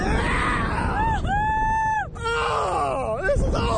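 Riders on a slingshot ride screaming and yelling in flight, with pitch swooping up and down and one long held scream about one and a half seconds in, over wind rushing on the microphone.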